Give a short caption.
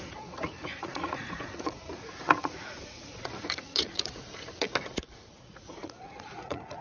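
Clothing rustling against a chest-worn phone's microphone, with many short sharp clicks and knocks from climbing harness gear and ropes.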